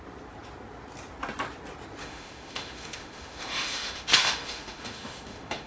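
Bamboo pieces being handled: a few hollow wooden knocks and clacks as split bamboo is put aside and a fresh green bamboo tube is picked up, with a short scrape just before the loudest knock about four seconds in.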